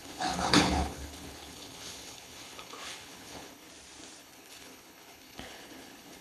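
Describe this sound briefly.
Eggs and tomato slices frying in a pan, sizzling.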